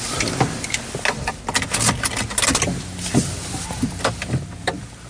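A run of irregular sharp clicks and light rattles inside a car, as of small objects being handled in the cabin.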